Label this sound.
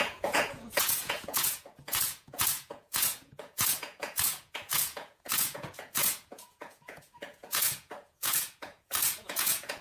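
nail gun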